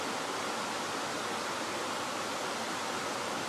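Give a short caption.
Waterfall rushing steadily, an even wash of water noise with no other sound over it.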